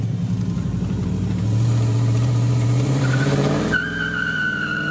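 Pickup truck engine revving up and held high, then climbing further. About four seconds in, the revs drop and a steady high tire squeal starts as the tires spin in a burnout.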